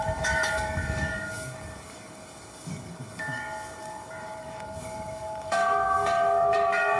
Giant Windchime Array on Danube Island
6 giant windchimes, driven by 10 meter high finned poles. Located on the new island Donauinsel formed by dredging the New Danube channel, for flood control.
Vienna, Austria, 8 December 2011